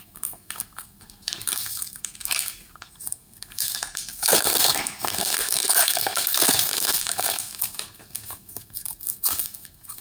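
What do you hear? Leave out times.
Slime being squeezed out of a plastic piping bag and handled.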